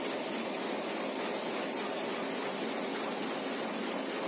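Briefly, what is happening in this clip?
1986 Komori Lithrone 426 four-colour sheet-fed offset press running steadily, printing sheets. Its noise is an even, constant mechanical whir with a faint hum.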